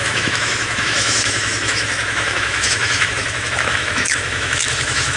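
Fingers mixing and pressing rice on a steel plate, with scattered soft clicks of eating and a sharper click about three and a half seconds in, over a steady low hum.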